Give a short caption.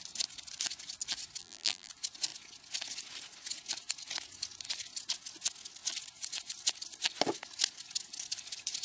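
Folded paper origami units rustling and clicking as they are handled and pushed together, a dense run of rapid crackles with a few louder snaps.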